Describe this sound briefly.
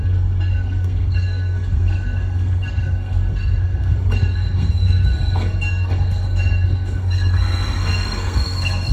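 MBTA commuter train approaching and pulling into the station, cab car leading and F40PH-3C diesel pushing at the rear.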